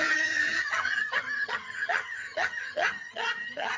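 A person laughing hard: a loud high cry at the start, then a run of short rising bursts about three a second.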